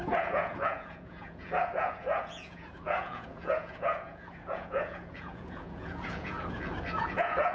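Short yelping animal calls in clusters of two or three, with a quieter gap about two thirds of the way through, over a faint steady low hum.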